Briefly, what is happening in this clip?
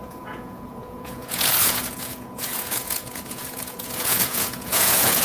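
White tissue paper being unwrapped by hand, rustling and crinkling.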